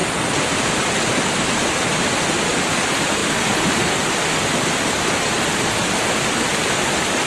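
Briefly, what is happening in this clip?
River waterfall crashing on the rocks below: a steady, unbroken rush of falling water.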